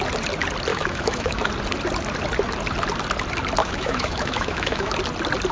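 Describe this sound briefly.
Running water trickling steadily, with no let-up or change.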